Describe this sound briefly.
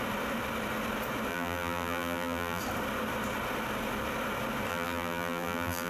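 Steady, loud whirring of a small motor, with a few light clicks and taps at odd moments.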